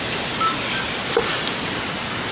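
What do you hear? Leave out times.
A steady, high-pitched drone of insects.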